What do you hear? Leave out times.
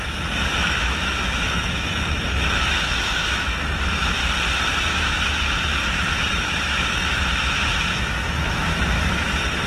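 Steady loud rush of air and drone in the cockpit of a flying aerobatic glider, with a constant hum running through it.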